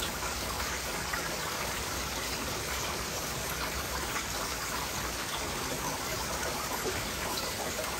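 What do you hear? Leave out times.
Heavy rain pouring steadily, an even hiss without a break.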